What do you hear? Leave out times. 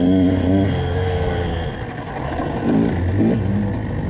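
Two-stroke dirt bike engine under riding load, its pitch climbing and dropping again and again as the throttle opens and shuts and the bike shifts gears.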